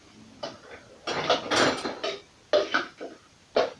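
Dishes and cutlery clinking and clattering in a string of short, irregular knocks, a denser clatter about one and a half seconds in, as dishes are handled at an open dishwasher.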